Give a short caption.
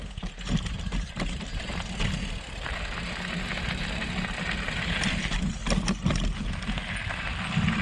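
Mountain bike ridden over a rocky trail section, heard through a handlebar-mounted camera: a continuous low rumble of tyres and rattling bike.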